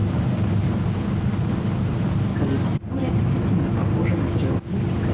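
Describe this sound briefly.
Excursion motor ship's engine running with a steady low drone, heard from the deck.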